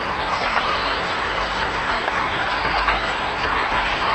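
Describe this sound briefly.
Small shallow stream flowing steadily over a shallow bed, a constant babble of water.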